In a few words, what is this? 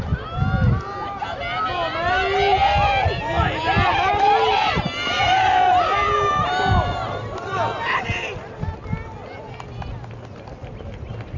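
starting pistol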